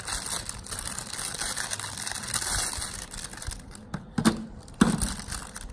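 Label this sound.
plastic bag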